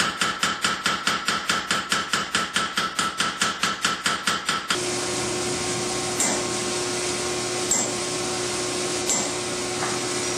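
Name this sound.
power hammer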